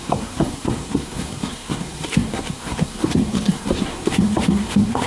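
A wooden skewer jabbed again and again into a soft baked sponge cake, making a quick, irregular run of light taps, several a second.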